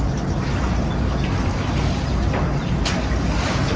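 Swimming pool water lapping and trickling, a steady wash of water noise with a brief louder splash about three seconds in.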